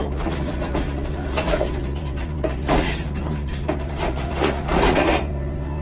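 Hand carving tools scraping and cutting wood in a dozen or so irregular short strokes, taking bulk off a wooden dog-head carving, over a steady low electrical hum.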